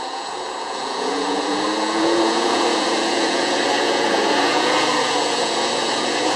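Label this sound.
quadcopter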